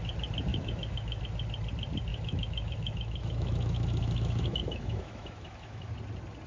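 Large diesel truck engines running at low speed as trucks roll past, a steady low rumble that drops away about four and a half seconds in. Over it for the first half is a rapid high-pitched pulsing, about seven pulses a second.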